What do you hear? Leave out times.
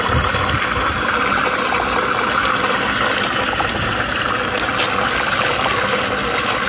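Steady running, trickling water, with a few brief crackles.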